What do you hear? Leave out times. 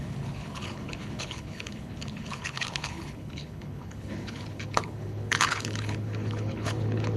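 A cat crunching dry kibble from a plastic bowl: irregular crisp crunches and clicks.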